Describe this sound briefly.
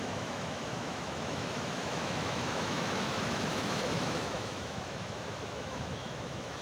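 Rough surf: waves breaking and washing up a sandy beach in a continuous rush.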